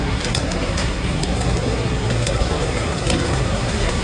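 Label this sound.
road traffic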